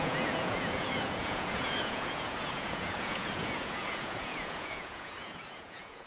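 Steady rushing of gusty wind and rough, churning harbour water stirred up by a tugboat, with a few faint high chirps. It fades away over the last couple of seconds.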